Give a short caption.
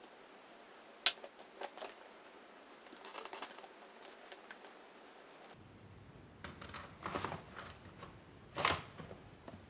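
Plastic clips of a laptop's bottom cover snapping into place as the cover is pressed home, with handling knocks and scrapes of the plastic case.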